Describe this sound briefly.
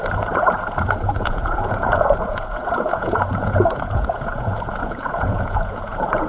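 Muffled water sloshing and gurgling around a submerged or half-submerged action camera. The noise swells and fades unevenly, with no steady tones.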